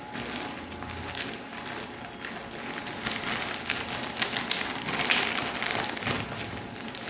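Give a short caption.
A plastic courier mailer bag and its inner plastic wrapping being crumpled and pulled open by hand, giving continuous crinkling and rustling.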